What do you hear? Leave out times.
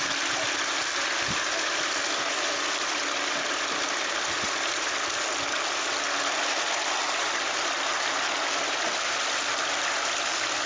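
Steady running water of a small stream, an even trickling rush.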